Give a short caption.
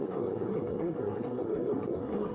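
A motor running steadily, with a few faint clicks over it.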